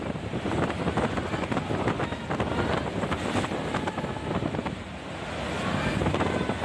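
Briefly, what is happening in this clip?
Passenger train running at speed, with wheels clattering on the rails and wind rushing against the microphone at an open window.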